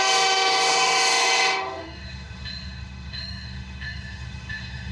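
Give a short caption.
Freight train led by two EMD GP9 diesel locomotives passing, sounding the grade-crossing signal on the air horn: two long blasts, one short.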